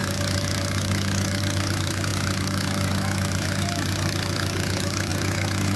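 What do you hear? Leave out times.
Gasoline-powered vibratory plate compactor running flat out, its small single-cylinder engine and vibrating plate giving a loud, steady drone.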